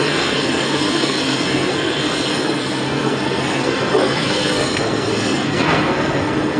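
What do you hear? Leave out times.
Construction site din.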